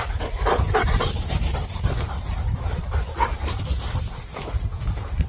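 A hunting dog panting close by in quick, repeated breaths, over a steady low rumble.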